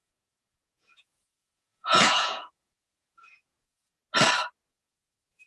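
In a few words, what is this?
exhale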